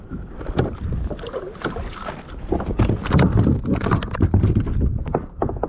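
Handling noise on a plastic sit-on-top kayak as a fish is landed: a run of knocks and bumps against the hull, busiest about two and a half to four and a half seconds in.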